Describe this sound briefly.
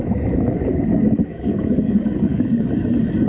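Underwater wet arc welding heard through the water.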